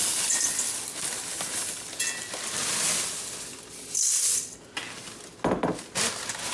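Dry cornflakes poured from a crinkling plastic bag into a glass measuring cup and a stainless steel bowl: a continuous crackly rustle, with a louder rustle of the bag about three and a half seconds in and a few sharp clicks near the end.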